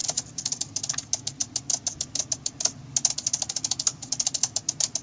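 Broomsticks, percussion rods made of bundled broom grass, played with both hands in a fast, even patter of light taps, about ten a second. The sound is soft and brushy.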